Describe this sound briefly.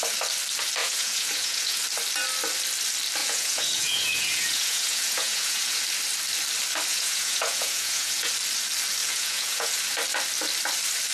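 Chopped tomatoes and peeled boiled quail eggs sizzling in hot oil in a nonstick frying pan, stirred with a wooden spatula that scrapes and taps the pan now and then.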